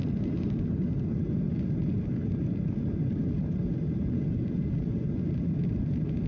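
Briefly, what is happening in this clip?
Cabin noise in a Boeing 737 on its takeoff roll: its CFM56 jet engines running at high thrust together with the rumble of the wheels on the runway, a loud, steady low rumble.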